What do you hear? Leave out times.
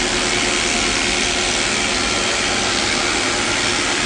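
Cordless electric dog clipper running steadily, a constant motor hum and blade buzz as it shaves through a matted coat.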